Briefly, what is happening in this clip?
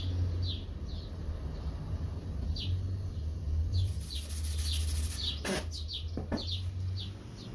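Small birds chirping repeatedly over a steady low hum, with a few sharp knocks of tools against the wooden tray.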